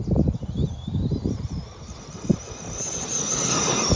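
Electric motor of an FTX Outlaw radio-controlled car whining as the car accelerates hard across grass. The pitch rises for about three seconds and then holds high and steady, over a low rumble with a sharp knock about halfway through.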